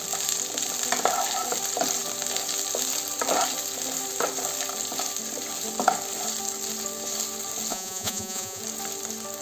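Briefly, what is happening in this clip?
Sliced onion, garlic, ginger and green chillies sizzling in hot oil in a nonstick kadhai, with a steady hiss.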